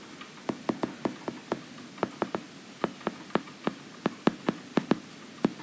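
Stylus tip tapping against a tablet screen while words are handwritten: about twenty faint, sharp clicks at an uneven pace.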